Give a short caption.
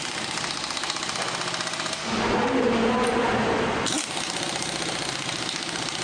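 Impact wrench hammering rapidly as it runs down the handlebar clamp bolts on a 70cc motorcycle's top fork clamp.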